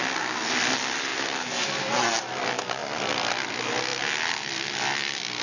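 Racing ATV (quad) engines revving hard. More than one engine is heard at once, their pitch rising and dropping with throttle and gear changes, with a sharp rev-up and cut-off about two seconds in.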